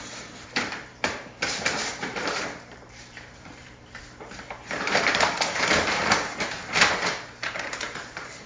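A paper grocery bag crinkling and rustling as a cat scrambles inside it and shoves it across a wooden floor, with sharp knocks and scrapes. The rustling is busiest about halfway through.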